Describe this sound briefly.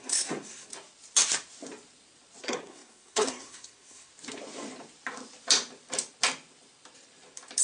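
Socket ratchet wrench clicking in repeated bursts of quick strokes as it tightens a lawnmower's wheel bolt.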